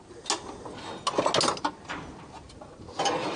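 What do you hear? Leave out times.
Slater's hammer trimming a roof slate on the edge of a metal slater's stake, cutting it to shape.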